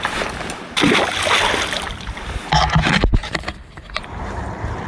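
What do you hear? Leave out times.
An asp released back into the river.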